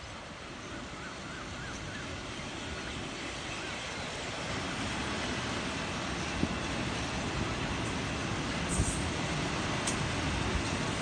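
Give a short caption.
Diesel railcar train running past.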